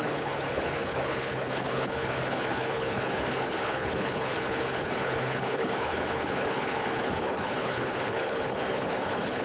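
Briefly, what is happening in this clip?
1993 Evinrude 30 hp two-stroke outboard running under way.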